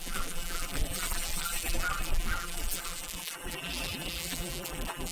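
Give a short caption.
Dry sticks being laid and broken onto a campfire lay.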